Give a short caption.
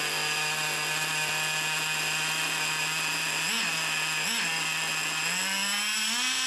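Small two-stroke glow-fuel engine of a nitro RC car: a few short pops.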